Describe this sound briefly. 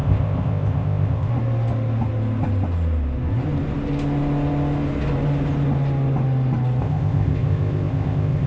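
Car engine heard from inside the cabin while lapping a circuit.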